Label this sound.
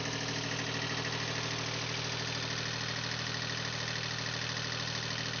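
tractor engine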